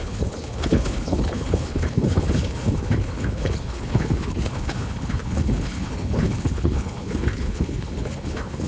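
Wind noise on a bicycle-mounted microphone, with frequent irregular knocks and rattles as the bicycle rolls over a brick-paved road.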